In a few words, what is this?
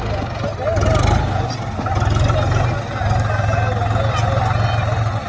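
tractor engine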